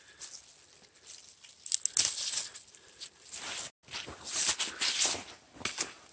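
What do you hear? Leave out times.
Gloved hand rustling through dry leaf litter and tearing wild greens off at the stem, in irregular crackly bursts.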